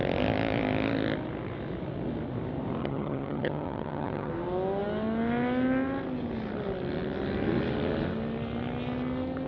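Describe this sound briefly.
Motocross motorcycle engines running around a dirt track, heard at a distance as a steady drone.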